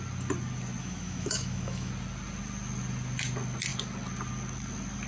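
A few sharp clicks over a steady low background hum: a spoon stirring dry flour and sugar in a ceramic bowl, then the plastic cap of a milk jug being twisted open, with two clicks close together about three seconds in.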